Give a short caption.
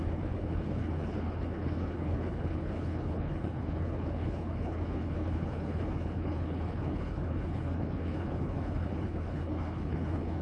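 Steady cabin noise inside a Boeing 737-800 in cruise, heard from a window seat over the wing: the drone of its CFM56-7B turbofan engines and the rush of airflow, with a strong low hum underneath.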